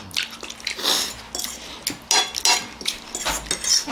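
Forks clicking and scraping against plates in quick irregular taps as noodles are eaten, with slurping of noodles.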